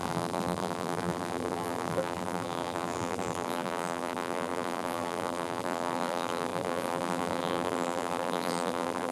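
Steady outdoor rushing background with small birds chirping faintly now and then.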